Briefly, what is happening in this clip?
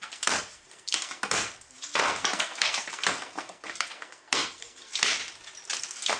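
Hand hammer striking old red chimney bricks and mortar to knock them loose: irregular sharp blows, sometimes in quick runs of several strikes, with broken brick clinking and crumbling.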